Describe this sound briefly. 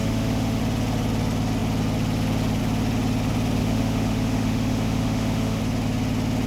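The engine powering a circular sawmill runs steadily without cutting.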